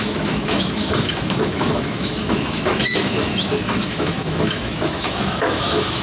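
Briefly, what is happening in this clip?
Home treadmill in use: light, irregular knocks and clicks of feet and the moving belt over a faint steady hum.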